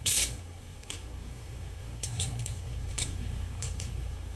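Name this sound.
earring findings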